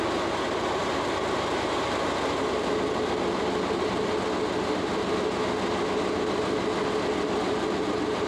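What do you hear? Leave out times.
A DE10 diesel-hydraulic locomotive idling beside the coupled train: a steady, continuous engine hum.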